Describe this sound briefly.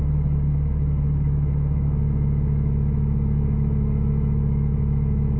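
Dirt track race car's engine idling steadily, heard from inside the cockpit.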